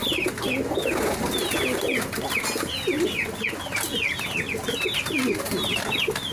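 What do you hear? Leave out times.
Fantail pigeons cooing, many overlapping low coos that fall in pitch.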